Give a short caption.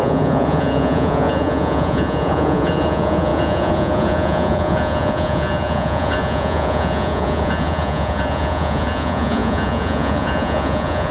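A freight train rolls slowly past with a steady high squeal over the wheel rumble.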